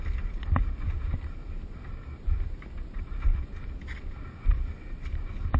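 Mountain bike riding down a rooty forest trail: a low rumble of wind buffeting the camera microphone, with the bike rattling and sharp knocks as it hits bumps and roots, the loudest about half a second in and about five and a half seconds in.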